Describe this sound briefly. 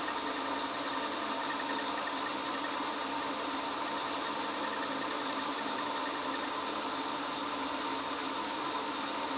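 A few faint clicks.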